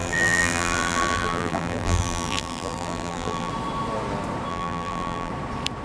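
Sliding passenger doors of a Keikyu New 1000 series train car closing: two short high beeps, a falling whine, and a heavy thump about two seconds in as they shut. Steady faint high tones follow.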